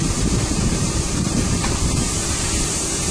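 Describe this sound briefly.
Steady machinery noise with a hiss over it, broken by a few sharp clicks and knocks.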